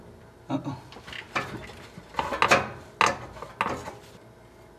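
Scattered light metal clunks and knocks, about seven irregular ones in the first four seconds, as the E4OD automatic transmission is worked back off the engine on a transmission jack.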